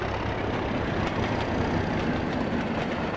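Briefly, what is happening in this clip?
Class 37 diesel locomotive, with its English Electric V12 engine, approaching and passing close while hauling passenger coaches. The sound builds steadily.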